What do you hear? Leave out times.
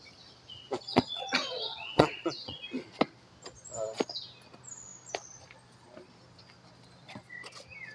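Birds chirping and calling in short high notes.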